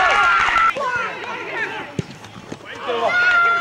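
Men shouting across an open pitch, long drawn-out calls for about the first second and again near the end, with shorter, quieter calls in between. A single sharp knock comes about two seconds in.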